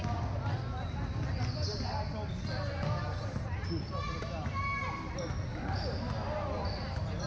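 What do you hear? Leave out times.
Indoor basketball game: a ball bouncing on a hardwood court and short high squeaks of sneakers, with players and spectators talking and calling out, over a steady hum in a large echoing gym.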